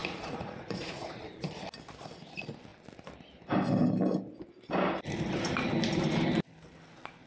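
Kitchen handling sounds: starch dough worked by hand in a glass bowl, then chopsticks clinking and scraping against a glass bowl as scrambled egg is tipped into a stainless steel bowl. The sound cuts off suddenly about a second before the end.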